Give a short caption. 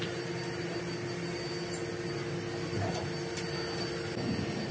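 Steady whir of workshop machinery with a faint high whine. Sharp metallic clinks come at irregular moments.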